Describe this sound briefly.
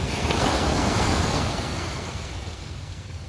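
Small waves breaking and washing up on a sandy beach.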